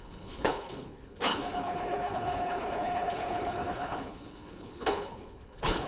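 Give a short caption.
MSP-200 jumbo auger vertical sachet packaging machine running through its bagging cycle.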